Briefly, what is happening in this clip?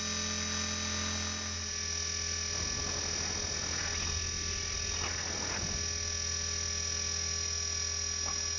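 Blade 450 electric RC helicopter's brushless motor and main rotor, heard from the camera on the airframe: a steady, many-toned motor whine over a deep rotor hum.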